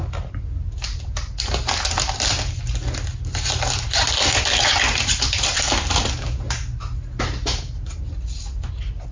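Foil wrapper of a Dragon Ball Super Card Game booster pack crinkling and being torn open, loudest in the middle. Softer rustles and clicks follow near the end as the cards are handled.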